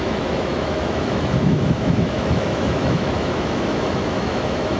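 Wind buffeting the microphone over the steady rush of sea water along a cruise ship's hull under way, with slight swells in loudness.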